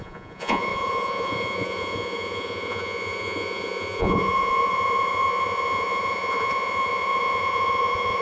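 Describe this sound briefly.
Power trim-and-tilt motor of a Yamaha 140 hp outboard running, a steady high electric whine as it moves the outboard down.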